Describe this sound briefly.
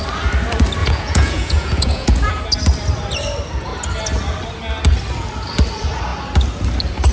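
Basketballs bouncing on a hardwood court in a large, echoing sports hall, with players' and onlookers' voices mixed in.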